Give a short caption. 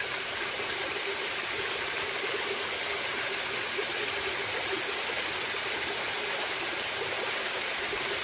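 Steady rush of a waterfall and its creek, an even noise of falling water with no breaks.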